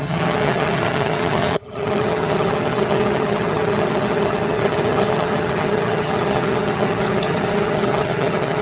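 Panasonic Genius Sensor 1250W inverter microwave: a single beep as the Start button is pressed, then the oven starting up, its hum rising in pitch over about half a second and settling into a steady running hum. The sound cuts out briefly a little over a second in.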